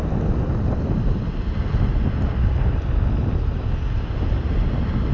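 Wind rumbling steadily over an action camera's microphone while riding an electric unicycle along a road.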